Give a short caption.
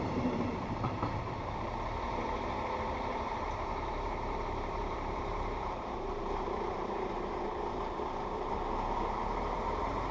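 A DB class 111 electric locomotive hauling double-deck coaches passes over the level crossing.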